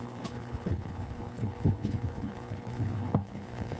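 Steady electrical hum through the sound system, with irregular soft thumps and rubbing from a microphone being handled, and a sharper knock near the end.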